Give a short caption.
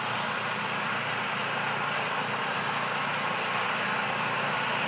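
Small engine of a walk-behind rice reaper running steadily under load while its cutter bar mows standing rice.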